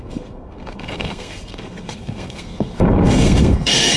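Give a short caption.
A few faint clicks and handling noises.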